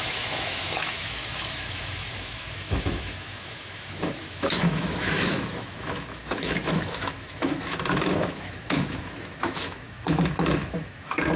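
Water poured into fried mutton and chicken in a pressure cooker, hissing and sizzling steadily. About four seconds in, a wooden spoon starts stirring, knocking and scraping against the pot with sloshing strokes.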